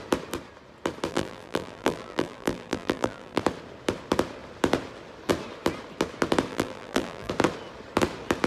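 Fireworks display: aerial shells bursting in quick, irregular succession, sharp bangs about three a second, each trailing off briefly.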